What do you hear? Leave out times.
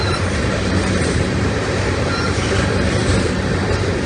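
Freight train of tank cars rolling steadily past: a continuous rumble of steel wheels on the rails, with a few faint, brief squeaks now and then.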